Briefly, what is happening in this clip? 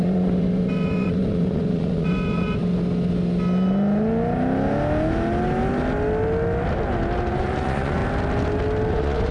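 Car engines cruising side by side at a steady pitch.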